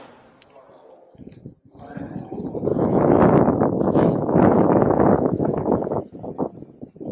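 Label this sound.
wind noise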